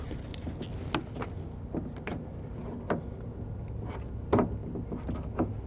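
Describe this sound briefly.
A plastic trim stick prying at the chrome outer belt molding of a 2015 Jeep Grand Cherokee door.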